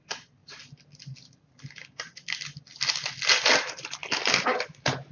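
Foil wrapper of a 2015-16 O-Pee-Chee Platinum hockey card pack crinkling and being torn open by hand. A few short crinkles come first, then a dense run of crackling about two and a half seconds in, and one last crinkle near the end.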